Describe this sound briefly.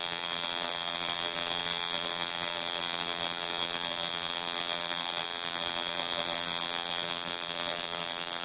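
Large vertical band saw running steadily while a plank of reclaimed timber is fed through the blade and cut lengthwise.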